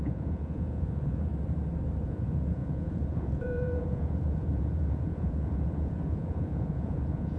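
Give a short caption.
Airbus A319 jet engines at takeoff thrust heard from the cabin, a loud steady rumble with rattling and knocking from the wheels on the runway.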